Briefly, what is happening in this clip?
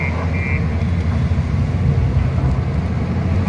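Diesel engines of heavy earth-moving machinery working a burning coal heap.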